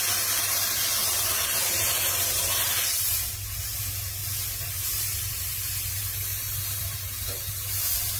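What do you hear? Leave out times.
Airbrush spraying paint.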